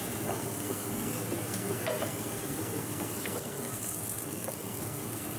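Dosa batter sizzling on a hot flat griddle, the hiss brightening around four seconds in as oil is drizzled over it from a squeeze bottle. A single sharp click sounds about two seconds in.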